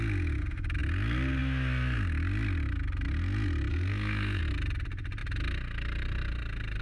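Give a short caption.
Dual-sport motorcycle engine revved up and down in about half a dozen quick bursts.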